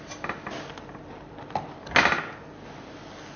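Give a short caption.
A handful of light clinks and knocks of kitchenware, a plate and a baking tray with its mould, set down and handled on a countertop while cakes are laid out.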